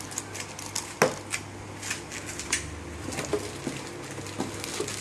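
Scattered light knocks and rustles of a cardboard box and its packaging being handled and rummaged through, with one sharper knock about a second in.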